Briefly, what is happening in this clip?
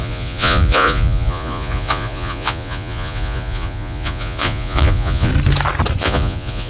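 Puppies gnawing on wooden fence slats: irregular sharp cracks and crunches of teeth on wood.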